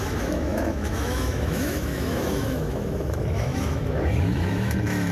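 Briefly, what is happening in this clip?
Several car engines, Camaros, revving over and over, their pitch rising and falling again and again over a steady din of other running engines.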